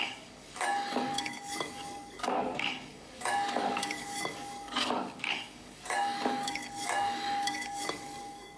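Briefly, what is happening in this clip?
Dense metallic clinking and hammering on metal.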